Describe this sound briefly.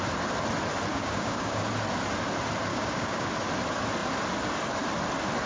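Steady rushing of a stream running over a shallow riffle, an even wash of water noise that does not change.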